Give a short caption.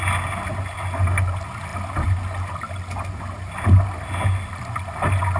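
Water rushing and slapping along a Lightning sailboat's hull as it sails, as a continuous low, uneven rumble. A few heavier thumps come through.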